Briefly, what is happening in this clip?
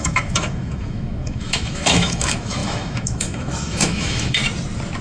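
Irregular small metallic clicks and scrapes as a flat screwdriver and fingers pry faston spade connectors off an espresso machine's main on-off switch.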